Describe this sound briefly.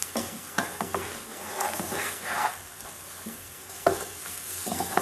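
Beaten eggs frying and sizzling in oil in a non-stick frying pan, while a wooden spatula repeatedly scrapes and stirs them through the fried chicken and onion as they set and scramble.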